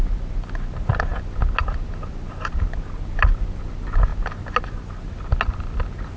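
Hikers' sandalled footsteps climbing down rock-cut stone steps: scuffs and a few sharp taps, four of them louder, spread unevenly over a faint low rumble.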